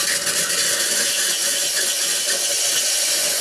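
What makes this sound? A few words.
steam wand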